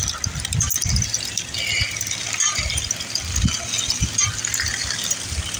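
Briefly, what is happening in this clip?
Irregular low rumbling from wind and movement buffeting a phone microphone on a moving bicycle, with scattered faint ticks.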